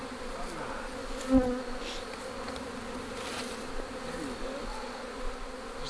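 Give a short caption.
A cloud of honeybees buzzing loudly around a disturbed hive: a steady hum, with single bees whining past the microphone, rising and falling in pitch. A few sharp knocks come as the wooden hive boxes and lid are handled.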